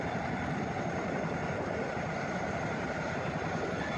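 Boeing CH-47 Chinook tandem-rotor military helicopters running on the ground, a loud, steady mix of turbine engine and rotor noise.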